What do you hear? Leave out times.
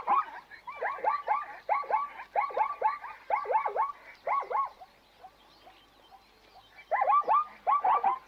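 Plains zebras barking.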